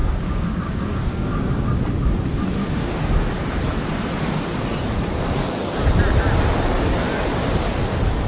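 Wind buffeting the microphone over the steady wash of ocean waves, the buffeting growing louder about five and a half seconds in.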